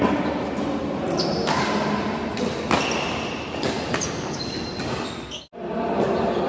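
Badminton rally in a large echoing hall: several sharp racket hits on the shuttlecock, the loudest about two and a half seconds in, with short squeaks of shoes on the court floor.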